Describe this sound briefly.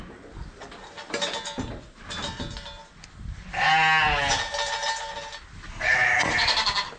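Shetland sheep bleating.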